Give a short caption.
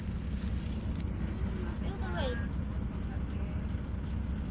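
Steady low drone of a moving bus heard from inside the passenger cabin, engine and road noise together.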